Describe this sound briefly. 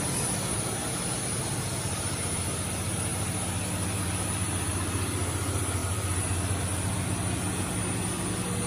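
200 kW Cummins natural-gas generator set running steadily at full rated load (about 203 kW, 101%), a constant low engine hum.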